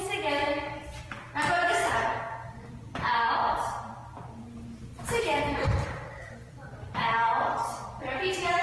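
A woman's voice calling out short phrases every second or two, with a single low thump about five and a half seconds in.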